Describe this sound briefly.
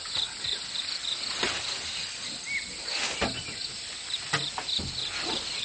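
Forest insects calling.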